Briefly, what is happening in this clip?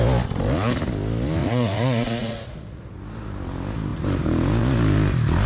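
Off-road dirt bike engines revving and passing one after another, the pitch rising and falling as riders work the throttle.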